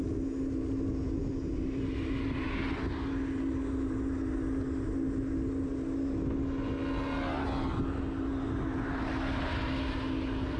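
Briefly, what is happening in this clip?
On-board sound of a motorbike cruising along a road: a steady engine hum over heavy wind rumble on the microphone.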